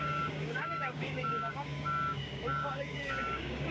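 A vehicle's reversing alarm beeping at an even pace, about one and a half beeps a second, over the steady hum of a running engine.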